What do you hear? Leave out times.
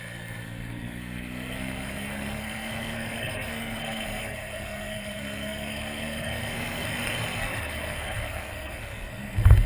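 Motorcycle engine running while riding, its pitch rising and dropping again and again as it accelerates and changes gear, over steady wind and road noise.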